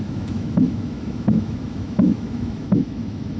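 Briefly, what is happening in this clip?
Korotkoff sounds.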